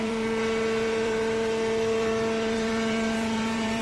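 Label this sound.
baler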